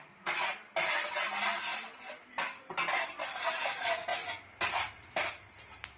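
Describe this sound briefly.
Metal spatula scraping and clinking against the bottom of a stainless steel pan in quick, repeated strokes.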